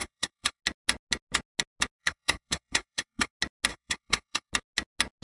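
Countdown timer ticking like a clock, about four even ticks a second: the quiz's answer timer running.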